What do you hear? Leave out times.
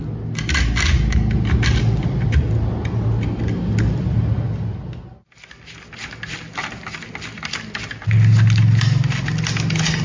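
Gloved hands handling and prying apart a mud-caked scale model car: rubbing, scraping and crackling of dried mud and parts.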